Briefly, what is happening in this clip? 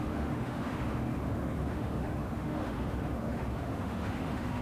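A boat's engine running with a steady low hum over an even wash of harbour water noise.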